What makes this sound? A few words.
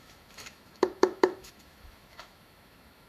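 speaker cabinet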